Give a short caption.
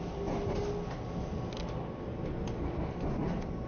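Interior running sound of a Taiwan Railway EMU700 electric multiple unit pulling away from a station.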